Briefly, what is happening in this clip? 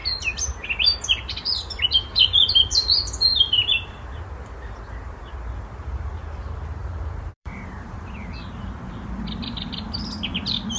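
Small birds chirping and twittering in quick clusters of short high notes, coming in three spells.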